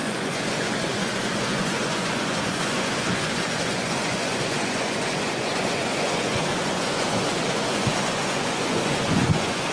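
Steady, even hiss of rain that starts and stops abruptly, with one brief low thump near the end.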